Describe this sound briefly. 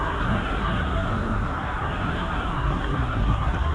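Wind buffeting the microphone, with a faint, steady hum underneath.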